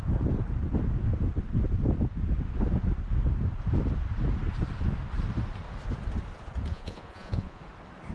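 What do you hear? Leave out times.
Homemade hazel-framed bucksaw cutting through a fallen log.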